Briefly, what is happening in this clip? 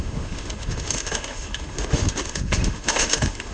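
Giant Talon 3 29er hardtail mountain bike rolling fast over a rocky dirt trail: tyres crunching over dirt and stones, with steady low rumble and frequent clattering knocks and rattles from the bike over bumps.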